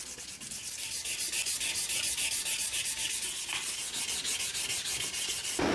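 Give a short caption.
Fine P1000 sandpaper rubbed by hand over the restored parking meter parts, in repeated sanding strokes.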